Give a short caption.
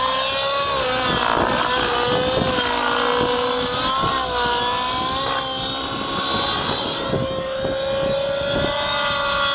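Align T-Rex 700 nitro RC helicopter flying 3D aerobatics: its two-stroke glow engine and rotor give a loud, steady high whine.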